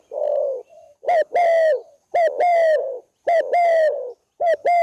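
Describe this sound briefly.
Spotted dove cooing.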